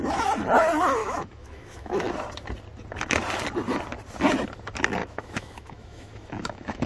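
A soft-sided cooler bag being opened and rummaged through, with rustling and handling noise in several short bursts and a few sharp clicks; the loudest burst is in the first second and a half.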